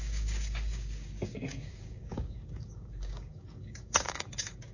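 Objects being handled on a craft desk: small scattered clicks and rustles, with a low rumble over the first few seconds and two sharper clicks about four seconds in.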